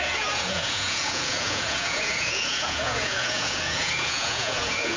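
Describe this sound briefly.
Electric 1/10-scale RC off-road buggies and trucks racing on a dirt track: many short motor whines rising and falling as the cars accelerate and brake, over a steady hiss.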